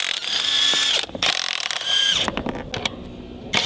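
Cordless 21V impact wrench hammering on a motorcycle's rear axle nut in bursts of about a second, with short pauses between, twice and then again near the end.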